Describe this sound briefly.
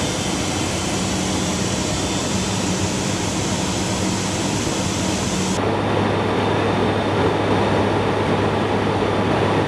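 Steady drone of the HC-130J's four turboprop engines and propellers heard inside the cockpit, with a strong low hum from the propellers. The tone and loudness shift abruptly a few times.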